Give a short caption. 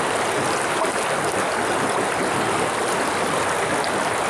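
Steady rush of a shallow river flowing over a stony bed, with a few faint ticks.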